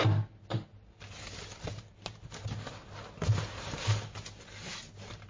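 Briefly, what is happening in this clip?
Crumpled newspaper packing and cardboard rustling and crinkling as they are pulled out of a box by hand.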